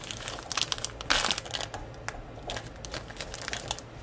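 Clear plastic bag around a wax melt crinkling as it is handled and opened: a run of quick crackles, with a denser rustle a little under one and a half seconds in.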